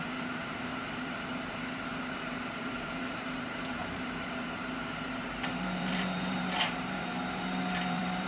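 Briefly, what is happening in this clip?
Large-format inkjet printer running a printhead cleaning cycle: a steady mechanical hum.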